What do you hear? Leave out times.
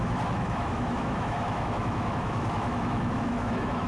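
Train running along the track at speed, heard from the driver's cab: a loud, steady running noise with a constant mid-pitched hum over a low rumble.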